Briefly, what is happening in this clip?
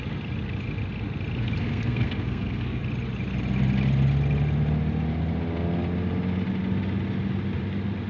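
Mitsubishi Lancer's carbureted four-cylinder engine pulling the car along, heard from inside the cabin over road noise.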